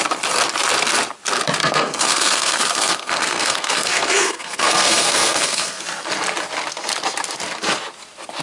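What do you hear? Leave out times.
Thin plastic mailer bag crinkling and rustling as it is cut open with scissors and its contents pulled out.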